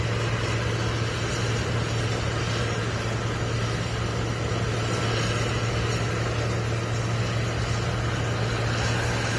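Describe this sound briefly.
An engine running steadily, a constant low hum with no change in speed.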